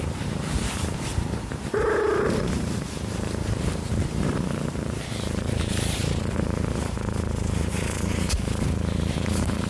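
Domestic cat purring steadily as it is stroked. About one and a half seconds in there is a brief louder sound, and near the end there are a couple of sharp clicks.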